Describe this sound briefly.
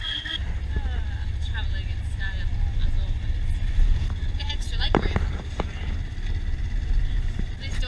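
Low engine and road rumble of a small van serving as a private bus, heard from inside with the side door open.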